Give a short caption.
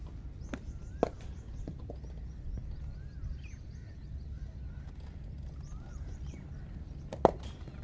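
Small birds chirping and whistling over a steady low outdoor rumble, broken by a few sharp knocks.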